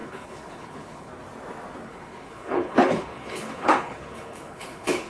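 A few sharp knocks and thuds of toys and a cardboard toy box being handled while tidying a play area. They come in the second half, the loudest pair about two and a half seconds in.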